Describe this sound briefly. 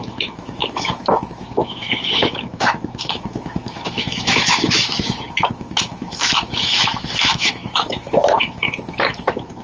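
Chewing and biting into a Subway footlong sub sandwich: crunching bites and wet mouth clicks in an irregular stream, with a few longer crunchy bursts.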